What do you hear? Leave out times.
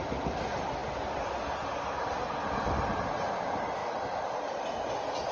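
Freight train of empty container flat wagons running past at speed.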